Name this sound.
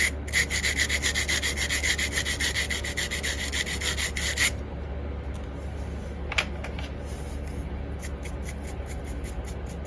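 sanding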